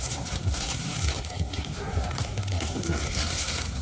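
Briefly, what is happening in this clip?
Kitchen shears cutting through crispy roast pork belly, the puffed crackling skin giving a string of short sharp crunches and crackles.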